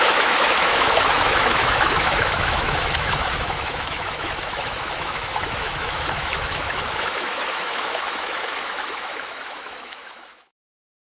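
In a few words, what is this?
water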